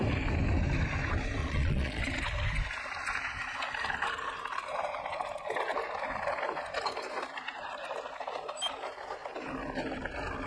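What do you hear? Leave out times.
Mountain bike being ridden along a dirt trail: a steady rush of riding noise with many small rattles and clicks.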